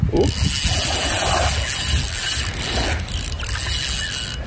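Small waves washing onto a sandy beach: a steady hiss of water over a low, fluttering rumble.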